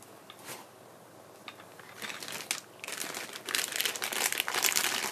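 Plastic packaging bag crinkling as it is handled. It is quiet at first, with a few light clicks, then builds about halfway through into loud, continuous crinkling.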